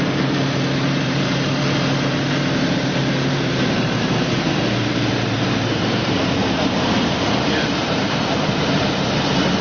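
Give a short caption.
Ford V8 engine of a Zenith CH801 bush plane heard from inside the cockpit in flight, a steady drone with propeller and wind noise.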